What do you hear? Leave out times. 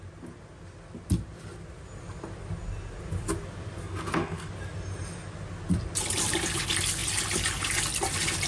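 A few sharp knocks as cauliflower is cut on a plastic cutting board.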